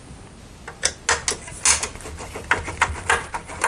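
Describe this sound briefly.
Irregular clicks and taps of a screwdriver and fingers working on the screws, circuit board and aluminium frame of an opened Husqvarna Viking Designer SE sewing machine during disassembly.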